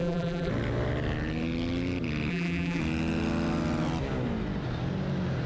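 Supermoto motorcycle engine at race pace, heard onboard: the pitch climbs under throttle, drops sharply about one and a half seconds in at an upshift, climbs again, then falls away near the end as the throttle is closed for a corner. A steady rush of wind runs underneath.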